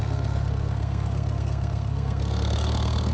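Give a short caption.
Antique farm tractor engine running steadily at a low, even pitch, heard close up from on the tractor.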